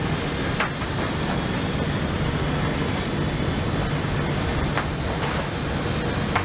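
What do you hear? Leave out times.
Sawmill lumber chain conveyors and unscrambler running, a steady low machine hum under rattling chains, with boards knocking and clattering now and then.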